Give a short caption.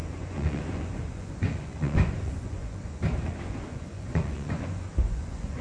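Aerial fireworks shells bursting at a distance.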